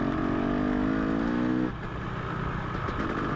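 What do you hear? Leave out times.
Trail motorcycle's engine revving up and easing off over and over.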